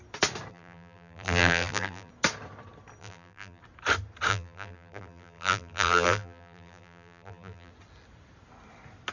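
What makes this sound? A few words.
power drill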